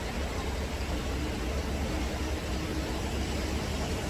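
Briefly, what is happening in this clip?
Heavy diesel truck engine running steadily with a deep, continuous rumble.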